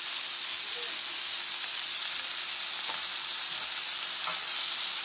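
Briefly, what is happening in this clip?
Chicken wings sizzling in a little olive oil in a frying pan, a steady frying hiss, as metal tongs turn them. A few light clicks of the tongs against the pan.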